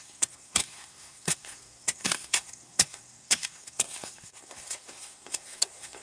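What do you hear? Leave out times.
Metal hand tools chopping and scraping into grassy soil in quick, irregular strikes as a patch of ground is dug up and loosened. A steady high insect buzz runs behind.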